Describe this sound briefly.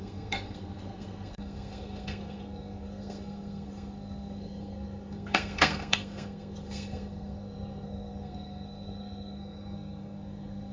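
Kitchen handling sounds: a few sharp knocks and clunks of pans and dishware being set down and moved, over a steady low hum.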